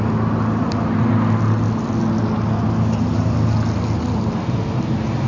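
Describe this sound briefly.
Boat engine running steadily with a low, even hum, over a wash of water and wind noise.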